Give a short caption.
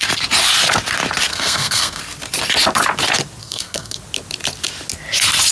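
Paper pages of a hardcover picture storybook being turned and handled: several rustling swishes with small taps.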